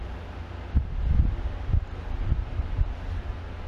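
Hands gripping and twisting a small plastic toy capsule egg to pry it open: a low handling rumble with a few dull thumps, about a second in, around a second and a half, and again near two and a half seconds.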